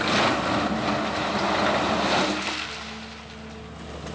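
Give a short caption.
Crawler excavator's diesel engine running steadily while the machine digs gravel out of water.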